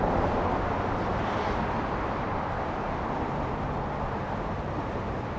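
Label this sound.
road traffic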